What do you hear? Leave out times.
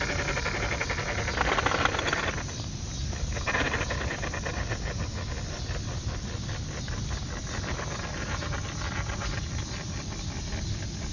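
Scale RC rock crawler built on an RC4WD Marlin Crawler chassis climbing over tree roots and bark: its electric drive whines under a steady low rumble.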